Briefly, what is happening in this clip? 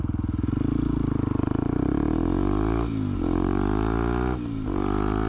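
Kawasaki KLX230SM's single-cylinder engine, with an O2 sensor delete and a Norifumi T-Rex exhaust, pulling hard through the gears.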